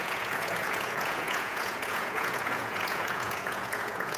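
Audience applauding: many people clapping in a dense, steady patter.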